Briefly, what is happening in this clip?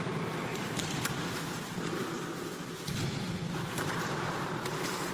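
Loud din of an aikido practice hall: repeated thuds of bodies being thrown and falling onto mats, with shuffling of many feet.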